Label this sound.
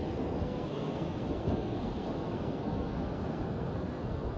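ocean waves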